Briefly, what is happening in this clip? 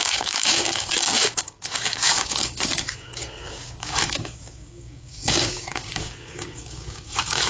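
Foil wrapper of a Pokémon trading-card booster pack being torn open and crinkled in the hands.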